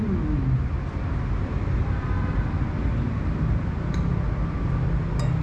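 Steady background street and traffic noise, with two sharp clinks of a spoon against a dish, about three and a half and five seconds in.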